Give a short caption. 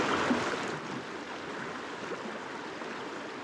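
Rushing river water running fast over rocks in a riffle, loud and steady.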